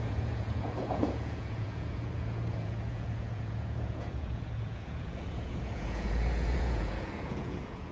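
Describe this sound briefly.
Diesel railcar engine idling, a steady low hum with a few faint clicks.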